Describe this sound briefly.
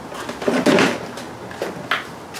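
A few light knocks and taps as a length of crown molding is handled and laid on a compound miter saw's table.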